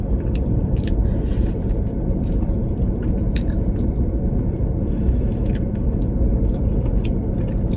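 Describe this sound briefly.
Close-miked chewing and biting of sauced bone-in chicken wings, with many short mouth clicks and smacks scattered throughout, over a steady low rumble.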